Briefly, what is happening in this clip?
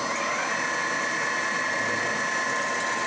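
Milling machine running its large cutter head across the deck of a cast-iron Ford Model A engine block, a decking pass to flatten the distorted surface. It makes a steady machine whine.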